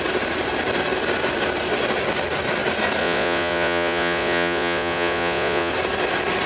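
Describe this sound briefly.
Loaded coal cars of a freight train rolling past: a steady, unbroken noise of steel wheels running on the rails and the cars rattling.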